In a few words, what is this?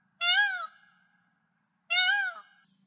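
peacock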